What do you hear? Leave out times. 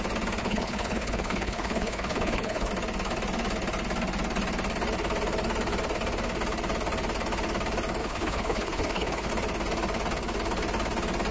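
Mitsubishi Ragasa truck's diesel engine idling steadily with the engine bay open.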